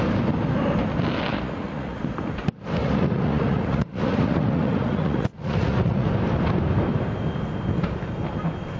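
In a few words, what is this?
fireworks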